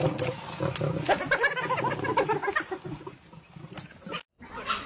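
A leopard and a lioness growling at each other over a kill, in rough, loud bursts. The sound cuts off abruptly about four seconds in.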